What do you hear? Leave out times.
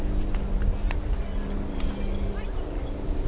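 Outdoor ballfield ambience.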